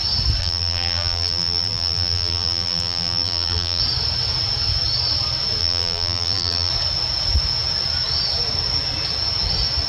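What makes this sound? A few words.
insect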